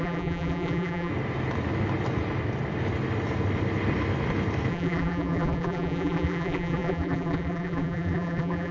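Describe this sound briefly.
2003 MCI D4500 coach's Detroit Diesel Series 60 engine running under way, heard from on board the bus, with a steady high whine over the engine.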